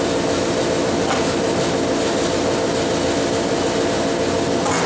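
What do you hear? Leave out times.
General 350 cabinet table saw running and ripping a hardwood mallet-head blank to cut it toward an octagon. It is a steady motor and blade whine with the hiss of the cut.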